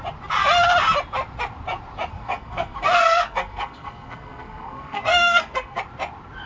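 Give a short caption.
Chickens clucking steadily in short, quick notes.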